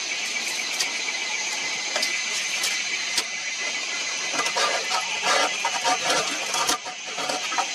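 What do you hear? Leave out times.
Knife blade shaving thin curls down a dry wooden stick to make a feather stick.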